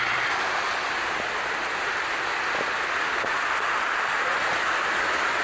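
Waterfall water rushing steadily, with a few light knocks about two and a half to three and a half seconds in.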